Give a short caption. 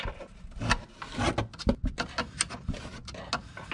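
Small metal clicks and knocks of a 10 mm wrench working the air-line fittings of a BMW X5 F15's rear air suspension.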